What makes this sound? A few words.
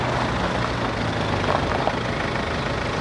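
car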